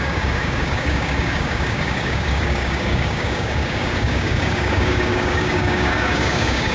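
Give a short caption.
Diesel semi-truck engines running as a line of tractor-trailers pulls away at low speed.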